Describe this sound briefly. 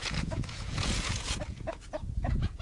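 Domestic chickens clucking in short repeated notes while feeding.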